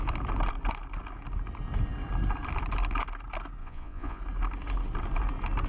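Trek EX7 29er mountain bike ridden fast over a dirt singletrack: a steady low rumble of tyres and wind, with the chain and frame rattling and clacking over bumps, and a cluster of sharper knocks about three seconds in.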